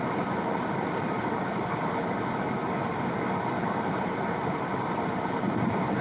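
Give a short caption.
Steady noisy background hum.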